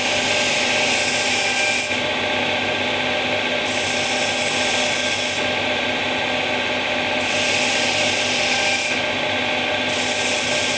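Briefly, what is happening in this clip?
Electric knife-sharpening machine running steadily with a constant motor hum.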